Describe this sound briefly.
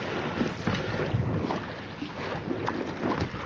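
Paddling an inflatable kayak on choppy water: a double-bladed paddle dipping and splashing, and water sloshing against the hull, with wind gusting on the microphone throughout.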